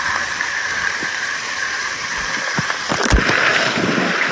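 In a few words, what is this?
water spray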